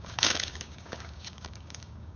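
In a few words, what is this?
wrapper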